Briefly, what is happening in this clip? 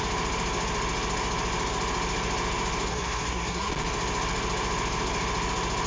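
Detroit DD15 14.8-litre inline-six diesel engine idling steadily.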